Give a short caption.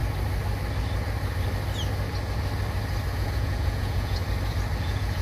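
Steady low rumble of distant engines, with a few faint, short high chirps scattered through.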